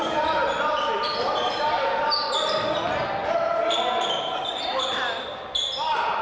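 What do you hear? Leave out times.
Live basketball game sound in a reverberant gym.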